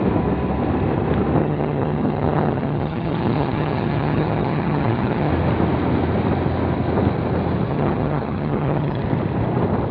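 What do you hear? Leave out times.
Steady engine and road noise of a vehicle driving along a road, heard from on board.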